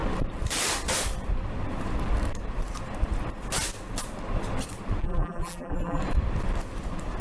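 Adhesive tape being pulled off the roll in several noisy rips as it is wound around a cardboard handle strap. The longest rip comes about half a second in, with shorter ones later, over rumbling handling noise.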